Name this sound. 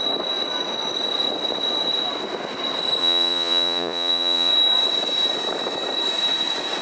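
train wheels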